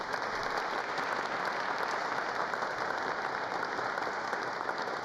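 An audience applauding, starting suddenly and keeping up steady clapping.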